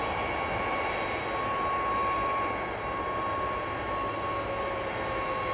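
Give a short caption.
McDonnell Douglas KDC-10 tanker's jet engines running on the ground.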